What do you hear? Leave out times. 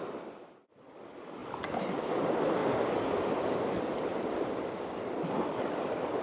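Sea surf washing over a rocky shore, a steady rush of waves.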